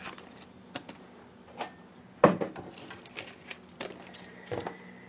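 Cardboard pieces and a utility knife handled on a wooden workbench: a light scrape of cardboard at the start, then a scatter of separate knocks and taps as things are picked up and set down, the sharpest about two seconds in.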